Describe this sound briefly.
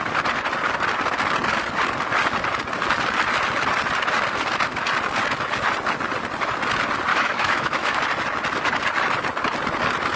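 Steady rushing road and wind noise from inside a vehicle travelling at highway speed.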